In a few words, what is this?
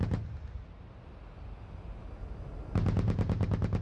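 autocannon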